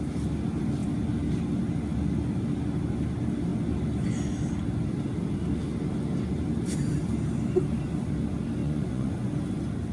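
Steady low rumble of outdoor background noise with a faint steady hum and no clear events.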